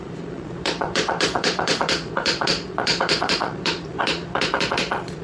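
A spice container of smoked paprika shaken over a bowl of chicken: a quick, irregular run of sharp taps, about five a second, starting about half a second in and lasting around four seconds.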